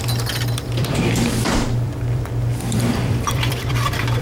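A low steady hum with small scattered clicks and rustles, and one sharp knock about one and a half seconds in.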